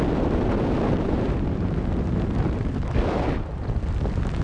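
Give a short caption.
Wind rushing and buffeting over the microphone of a camera riding down on a parachute jump: a loud, gusting rumble that swells and eases unevenly.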